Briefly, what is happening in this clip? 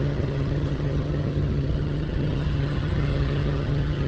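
Motorcycle riding in slow, congested city traffic: a steady mix of engine and surrounding traffic noise.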